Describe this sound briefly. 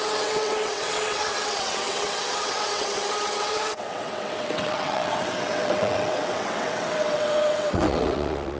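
Festool TS 55 track saw with a fine-toothed Freud blade cutting through a solid beech slab along a guide rail, with dust extraction running.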